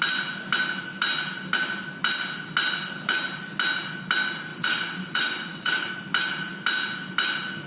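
Hand hammer striking red-hot steel bar over the anvil horn, about two even blows a second, each leaving a bright metallic ring from the anvil: the bar is being necked down to form a bamboo node.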